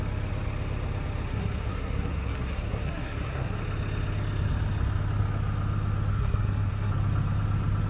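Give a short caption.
1979 Land Rover 109 Series III Santana's engine idling steadily after its cold start.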